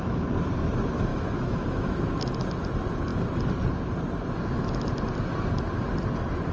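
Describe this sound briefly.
Steady drone of a car driving at speed, engine and tyre noise heard from inside the moving vehicle.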